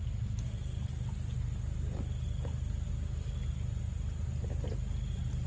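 A macaque chewing and smacking on ripe mango, a few short wet mouth sounds, over a steady low rumble.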